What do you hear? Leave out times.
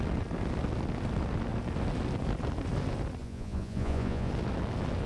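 3DR Solo quadcopter's rotor noise mixed with wind buffeting its onboard camera's microphone: a loud, steady rushing noise with a faint hum.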